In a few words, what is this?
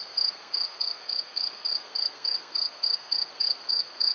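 cricket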